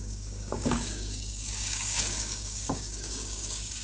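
Card peeling off a gel printing plate, the tacky paint crackling faintly as it lets go, with a couple of light knocks from handling.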